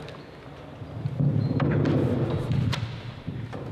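Handling noise on a handheld microphone: low rumbling bumps with a couple of sharp knocks in the middle, as the microphone is moved and passed between speakers.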